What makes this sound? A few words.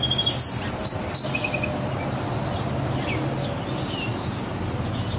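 songbird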